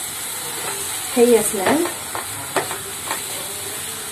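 Onion-tomato masala frying in oil in a non-stick kadai, sizzling steadily while a wooden spatula stirs and mashes it, with scattered scrapes and taps of the spatula on the pan. A brief louder sound comes about one and a half seconds in.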